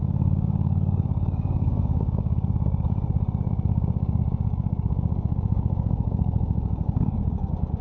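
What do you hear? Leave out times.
Motorcycle engine under way, heard from the saddle.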